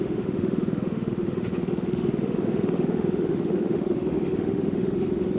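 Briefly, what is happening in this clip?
Steady buzzing drone of a Balinese kite's bow hummer (guwangan), its cord vibrating in strong wind.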